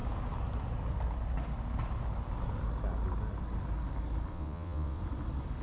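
Steady low rumble of city street noise: traffic heard from above the street.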